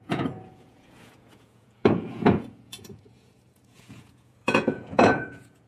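Ceramic dinner plates knocking and clinking as they are handled and set down: about five sharp knocks, mostly in pairs a couple of seconds apart, the last one leaving a short ring.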